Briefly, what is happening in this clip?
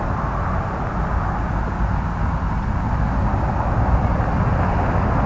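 Wind buffeting the microphone.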